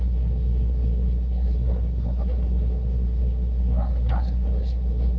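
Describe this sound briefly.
A steady, unchanging low engine or motor drone, with voices speaking now and then over it.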